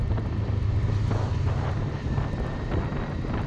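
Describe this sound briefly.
Wind noise on the microphone over the steady low hum of a Honda CBR500R's 471 cc parallel-twin engine at road speed.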